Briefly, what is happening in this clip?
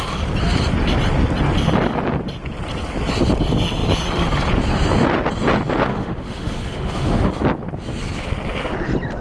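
Wind rushing and buffeting over a rider-mounted camera's microphone as a downhill mountain bike runs at speed down a steep dirt ridge, with the bike's rattling and the tyres' knocks over rough ground mixed in.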